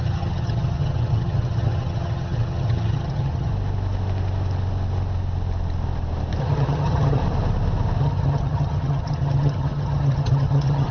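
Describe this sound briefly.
Piston engine and propeller of a light single-engine airplane running at taxi power, heard from inside the cabin.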